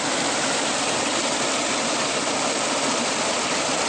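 Creek water running steadily over rocks, an even rushing sound with no breaks.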